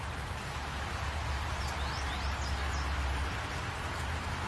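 Steady rain falling, a constant hiss. A low rumble swells and fades in the middle, and a bird gives a few short high chirps about two seconds in.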